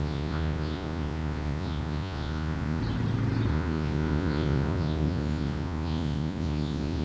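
Steady low rumble of road traffic, with a vehicle's engine hum building from about halfway through, and one short click near the end.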